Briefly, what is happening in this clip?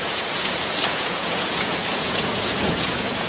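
Steady rain falling: an even hiss with scattered sharper drop taps.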